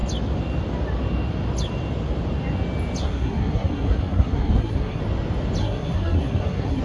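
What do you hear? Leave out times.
Steady low city rumble.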